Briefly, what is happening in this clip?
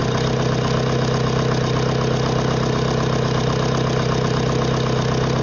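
Nuffield tractor engine idling steadily while the tractor stands still.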